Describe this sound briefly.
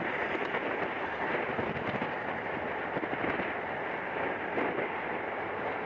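Steady wind rush on the microphone of a camera on a moving BMW F700GS motorcycle, with the bike's parallel-twin engine running underneath.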